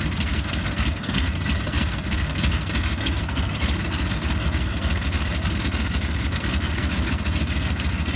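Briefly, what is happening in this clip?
Radial piston engine of a Beechcraft Staggerwing biplane running steadily at idle just after a cold start, with a deep low rumble and a rapid firing beat.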